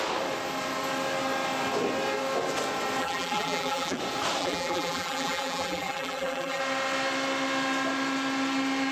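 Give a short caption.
Sawmill machinery running: a steady motor whine of several pitches, with occasional sharp knocks of lumber.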